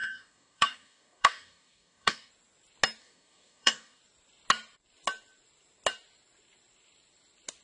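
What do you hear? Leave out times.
A machete blade striking the top of a wooden stake, driving it into the streambed.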